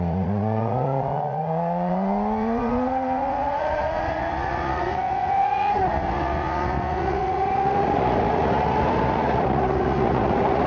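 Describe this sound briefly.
Suzuki GSX-R1000 K8 sportbike's inline-four engine at full throttle, its pitch climbing steeply through the gears.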